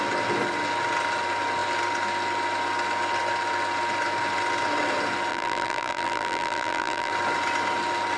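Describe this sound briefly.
Mill-drill running steadily under power, a steady mechanical whine with a deburring countersink spinning in the chuck. A few faint ticks and scrapes come as the drilled steel plate is slid around under the cutter to deburr the backs of the holes.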